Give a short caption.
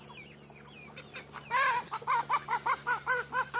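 A flock of chickens clucking.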